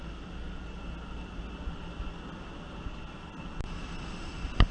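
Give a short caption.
Airport apron noise.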